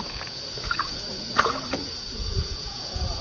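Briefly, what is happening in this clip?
Insects droning in a steady high-pitched hum at two pitches.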